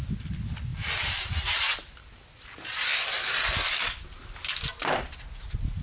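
Two long scraping rubs, each about a second, of hands working over the waterproofing strip on the foundation wall, followed by a few sharp knocks.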